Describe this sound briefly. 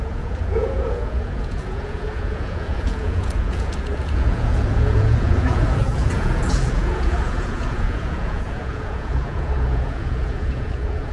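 Low, uneven rumble of wind and wheels on pavement as an electric scooter rides along a city sidewalk, with street traffic going by.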